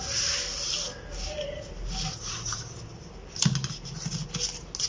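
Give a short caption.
Paper and a plastic ruler handled on a table: a rustle as the drawing sheet is slid and turned.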